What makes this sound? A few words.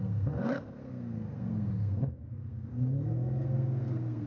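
V8 engine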